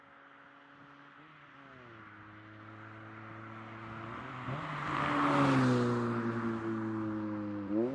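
Vauxhall VX220 sports car engine driving past: the engine note grows louder as the car approaches, peaks and drops in pitch as it passes, then revs rise quickly near the end, followed by a sharp click.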